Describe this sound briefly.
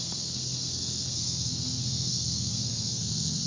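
Steady, high-pitched chorus of insects droning without a break, over a low steady hum.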